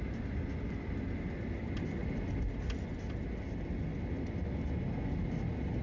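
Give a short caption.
Cabin noise inside a Boeing 737-900ER taxiing: the CFM56-7B jet engines run at low power over a steady low rumble from the aircraft rolling on the pavement.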